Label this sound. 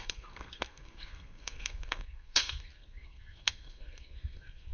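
crinkling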